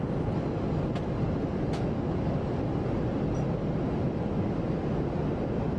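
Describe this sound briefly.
Steady cabin noise of a Boeing 747-8 in flight: an even, unbroken rumble and hiss from the airflow and engines, with a few faint clicks.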